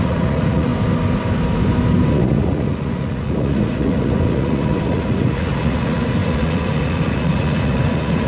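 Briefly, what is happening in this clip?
John Deere S660 STS combine's diesel engine running steadily: a dense, loud drone with a faint steady whine above it.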